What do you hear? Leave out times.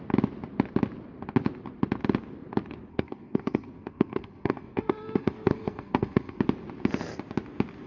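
Aerial fireworks going off.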